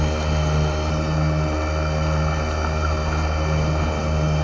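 A boat motor running steadily at cruising speed, a constant drone with a low tone that swells and fades every second or so, over the wash of water.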